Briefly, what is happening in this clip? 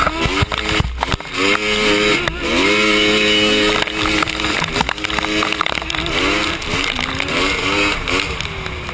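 Polaris Scrambler 400 two-stroke ATV engine revving up and down hard as it is ridden over a rough trail.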